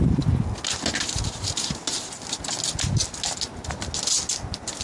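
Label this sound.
cat claws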